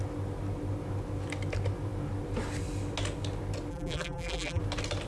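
Computer keyboard typing: a few scattered keystrokes about a second in, then a quicker run of key clicks, over a steady low hum.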